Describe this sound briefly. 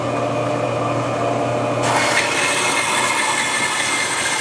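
Shop bandsaw running with a steady hum.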